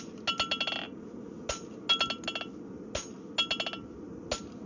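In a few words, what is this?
hammer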